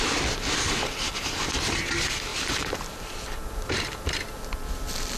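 Camp gear being handled: rustling and scuffing of cord, fabric and pack, with a few footsteps on forest ground and sharp clicks about one and a half and three and a half seconds in.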